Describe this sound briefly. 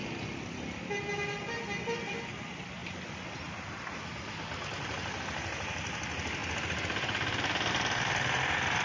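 Street traffic.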